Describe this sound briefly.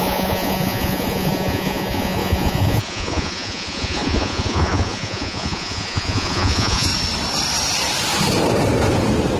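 Jet aircraft engines running on a carrier flight deck.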